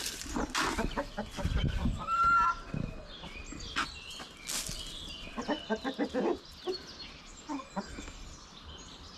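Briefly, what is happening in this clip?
Chickens clucking while they peck at freshly scattered grain.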